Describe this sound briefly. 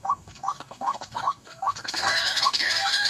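White-breasted waterhens calling.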